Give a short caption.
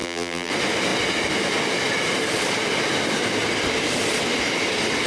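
Steel freight train's wagons rolling past at speed: a steady rumble of wheels on rail with regular clickety-clack and a faint high ringing from the wheels.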